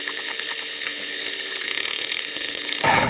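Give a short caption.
Kitchen knife shaving a block of white chocolate on a plastic cutting board.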